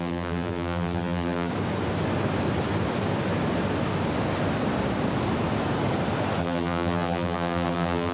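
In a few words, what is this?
stream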